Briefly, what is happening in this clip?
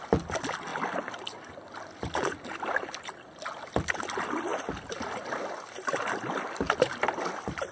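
Kayak paddle strokes dipping and splashing in calm water, with drips and light knocks.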